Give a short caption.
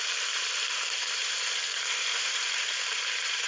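Bone-in lamb pieces sizzling steadily as they sear in a little oil in a stainless stockpot. There are a few sharp clicks as metal tongs turn the meat against the pot.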